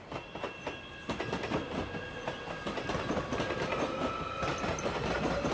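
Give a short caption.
JR Shikoku 8600 series electric train passing through station trackwork.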